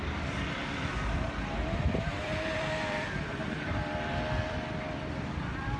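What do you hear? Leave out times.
Steady low rumble of outdoor background noise.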